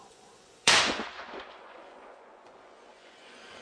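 One loud, sharp crack about a second in, dying away over about half a second: a bow shot loosed at a sika buck feeding at a game feeder. A low steady outdoor hiss runs under it.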